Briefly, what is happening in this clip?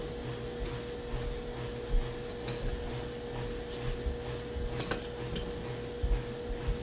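Hands rubbing seasoning into a raw pork loin on a plate, with scattered light taps and clinks of the plates over a steady faint hum.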